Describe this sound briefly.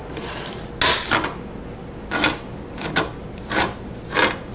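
Handheld manual can opener cranked around the lid of a steel food can.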